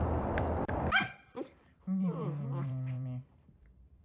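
A steady outdoor rushing noise cuts off about a second in. A husky puppy then gives a short high yip, and a little later a longer, lower, drawn-out cry that sags in pitch before stopping.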